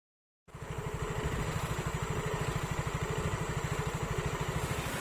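A small engine idling with an even low pulse, about eight beats a second; it starts abruptly about half a second in and drops away near the end.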